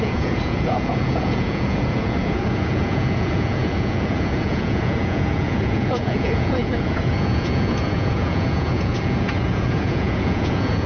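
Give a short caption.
Steady drone of an airliner cabin: a constant hum with a faint high whine over an even rushing noise, heard from inside the cabin.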